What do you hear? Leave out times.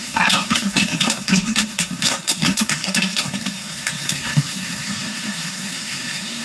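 Onion-tomato and ginger-garlic paste frying in oil in a pan with a steady sizzle.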